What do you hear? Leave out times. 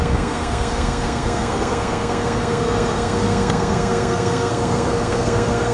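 Honda CR-V idling just after being started: a steady low rumble with a faint constant hum.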